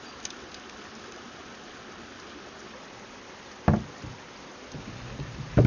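Whole peeled potatoes tossed and rubbed by hand in a wooden bowl to coat them in spice, giving irregular low knocks and rubbing thuds from about four and a half seconds in. Before that a faint steady hiss, broken once about three and a half seconds in by a single sharp knock.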